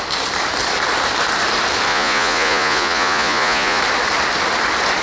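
Applause from a small seated audience, starting abruptly and holding steady.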